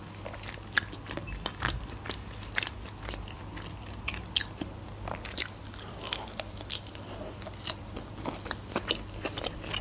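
Close-up sound of a person biting and chewing a sushi roll: irregular soft crunches and wet mouth clicks. A faint steady low hum runs underneath.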